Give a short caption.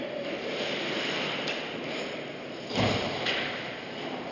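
Ice hockey skates carving and scraping on rink ice.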